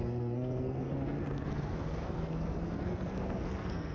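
Car engine pulling hard, its note climbing over the first second and then holding fairly steady, heard from outside the car under heavy wind noise on the microphone and the hiss of tyres through water on the wet surface.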